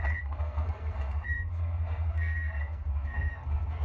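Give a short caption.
Lada VFTS rally car's four-cylinder engine running hard, heard loud from inside the cabin with heavy road rumble.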